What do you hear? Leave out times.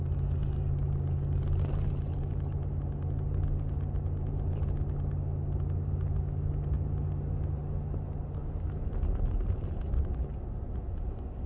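Truck driving along a road, heard from inside the cab: a steady engine drone with tyre and road rumble.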